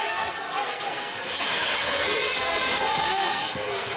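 A basketball dribbled on a hardwood court over arena crowd noise, which swells about halfway through.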